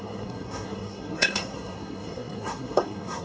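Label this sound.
kettlebell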